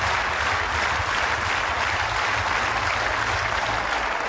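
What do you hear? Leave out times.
Stadium crowd applauding steadily, the clapping dense and sustained.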